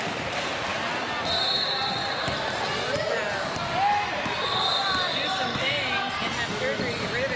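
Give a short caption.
Basketball game sounds in a gymnasium: a ball being dribbled on the hardwood court under a running mix of players' and onlookers' voices, echoing in the large hall. A few short high-pitched squeaks cut through now and then.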